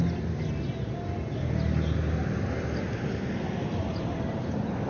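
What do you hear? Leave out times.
Outdoor road traffic.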